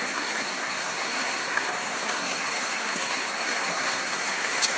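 Steady rush of a shallow mountain stream flowing past, with one faint click near the end.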